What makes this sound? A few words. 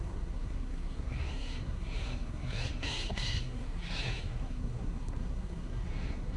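bird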